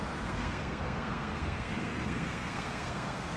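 Steady road traffic noise, a dense even hiss with a heavy low rumble.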